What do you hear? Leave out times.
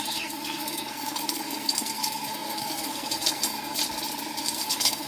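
A small engine running steadily, its pitch shifting a few times.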